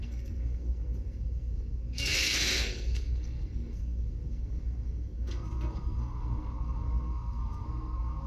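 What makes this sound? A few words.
hospital bed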